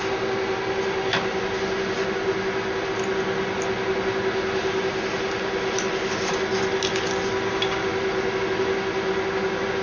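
Steady, even electrical hum from room equipment. Over it, a few faint, short scratches and ticks, mostly bunched six to seven seconds in, from a blade trimming plastic shrink film along a metal ruler.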